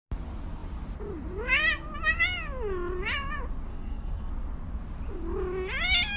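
Cat meowing in two long, drawn-out calls with a wavering pitch. The first starts about a second in and lasts about two seconds; the second comes near the end.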